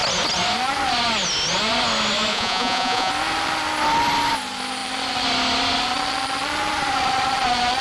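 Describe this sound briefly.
FPV freestyle quadcopter's brushless motors and propellers, heard on board: a buzzing whine that rises and falls with the throttle, with several sharp surges in pitch over a steady rush of air.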